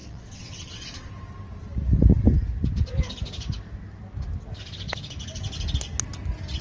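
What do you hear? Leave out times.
Birds calling repeatedly, short harsh calls again and again, with a few short low rumbles.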